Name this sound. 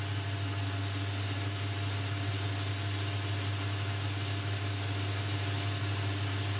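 lathe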